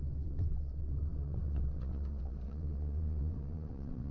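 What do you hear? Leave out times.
Pickup truck running and driving, a steady low rumble heard from inside the cab.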